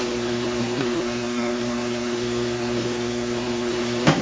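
A steady electrical hum, with a few faint soft rustles and ticks as cotton T-shirt strips are pulled and knotted by hand.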